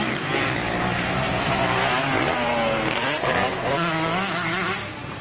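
Yamaha YZ125 two-stroke single-cylinder motocross engine revving hard under throttle, its pitch rising and falling again and again as the rider works through the gears. The engine note drops away near the end.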